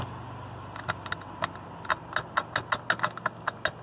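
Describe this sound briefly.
A loose stamped steel eBike torque arm clicking and clinking against the hub motor axle and its nut as it is handled, with metal-on-metal knocks from an adjustable wrench on the axle nut.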